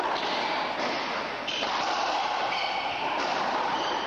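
Racquetball rally: the ball popping off racquets and walls, with shoes squeaking on the court floor, over a steady hiss of hall noise.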